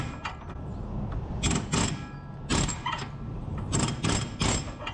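Pneumatic air hammer firing in several short, loud bursts, its bit pounding a rusted part by the steering rack to knock it loose.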